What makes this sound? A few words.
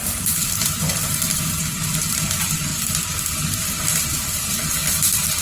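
frying oil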